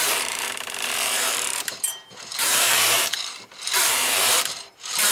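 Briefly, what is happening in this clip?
Brother knitting machine carriage pushed back and forth across the needle bed, knitting row after row.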